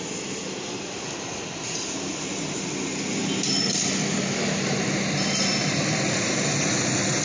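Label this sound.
street ambience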